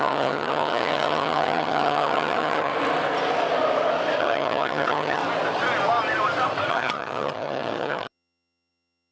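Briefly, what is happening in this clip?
Several speedway race car engines running hard as cars lap a dirt oval, their pitch rising and falling as they pass.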